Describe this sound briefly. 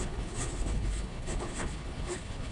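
Marker pen writing on paper: faint, short scratching strokes.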